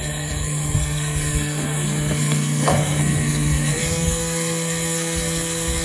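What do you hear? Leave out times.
Electric diesel transfer pump on a truck-bed slip tank running steadily with a hum, fuelling a truck through a hose.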